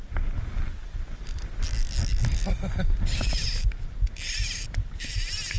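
Fly line being pulled in short, quick strokes about once a second, each stroke a half-second zipping rasp.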